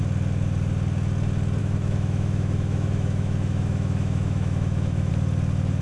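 Harley-Davidson V-twin motorcycle engine running at a steady cruise: a low, even drone with no shifts or revving.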